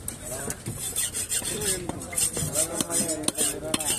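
A large curved fish-cutting knife slicing through a seer fish (king mackerel) on a wooden chopping block: repeated rasping strokes of the blade through flesh and skin, with a few sharp knocks of the blade on the wood.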